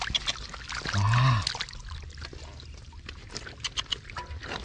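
Irregular wet splashing and squelching in shallow muddy water, with a short exclamation from a man about a second in.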